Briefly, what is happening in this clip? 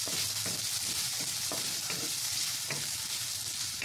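Minced garlic sizzling in hot cooking oil in a metal wok as it is sautéed toward golden brown.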